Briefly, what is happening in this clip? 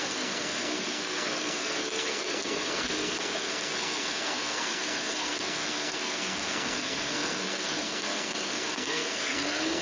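Coconut milk with dried moringa and dried anchovies simmering in an aluminium pan while it is stirred with a metal ladle. It makes a steady sizzling hiss with scattered sharp ticks and pops.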